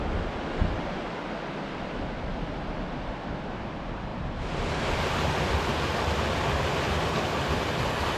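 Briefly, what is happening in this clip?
Wind buffeting the microphone in gusts over the distant wash of surf on the sea below.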